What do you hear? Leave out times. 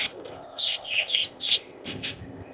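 A flock of budgerigars chattering.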